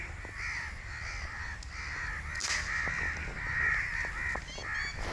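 A single sharp air-rifle shot about two and a half seconds in, the loudest sound, over a steady chorus of birds calling.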